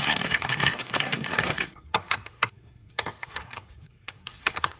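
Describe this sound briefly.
Dry snacks and gummy candies poured into the hard plastic compartments of a snack serving tray, clattering and rattling in long runs of small hits.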